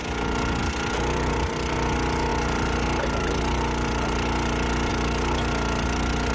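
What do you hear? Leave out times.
Small gas engine of a Countyline 25-ton hydraulic log splitter running steadily. Its note dips briefly a few times under hydraulic load as the ram drives rounds through the wedge, with wood cracking apart as it splits.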